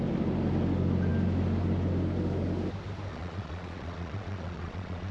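Narrowboat diesel engine running steadily. About three seconds in the sound drops abruptly to a quieter, evenly pulsing beat.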